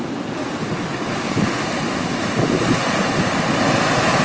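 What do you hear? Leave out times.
Ocean surf: waves breaking and washing against a rocky shoreline.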